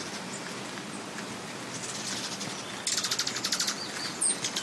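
Dark-eyed juncos calling faintly: a short rapid trill about halfway through, then a looser run of quick chips and twitters. A soft low thump near the end.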